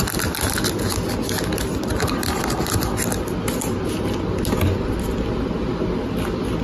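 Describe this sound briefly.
Foil trading card pack wrapper crinkling and tearing as it is opened by hand. Scattered crackles come first.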